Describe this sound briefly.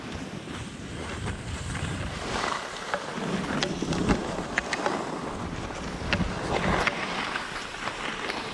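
Wind rushing over the microphone with skis sliding and scraping on snow during a downhill run, with scattered sharp ticks along the way.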